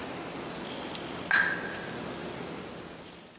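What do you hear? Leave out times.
Wild turkey yelping: three runs of about ten quick, evenly spaced yelps, with a few single sharp notes between them.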